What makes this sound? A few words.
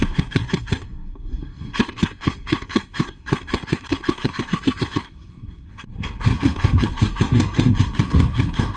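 game gun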